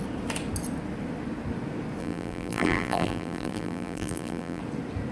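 A metal spoon knocking twice against a plastic meal tray about two and a half seconds in, a sharp clack followed by a softer one.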